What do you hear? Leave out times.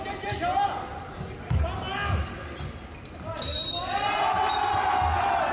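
A basketball bouncing on a hardwood court in a large, echoing sports hall: a run of short low thuds through most of the stretch, with players' and spectators' voices at intervals.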